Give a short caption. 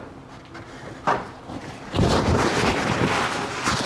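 Handling noise: a click.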